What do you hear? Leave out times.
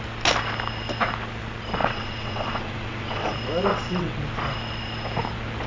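Sticks being handled and laid on a small campfire, with scattered snaps and clicks.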